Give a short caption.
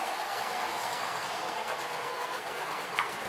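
Lionel postwar 209 New Haven Alco FA diesel running on three-rail O-gauge track.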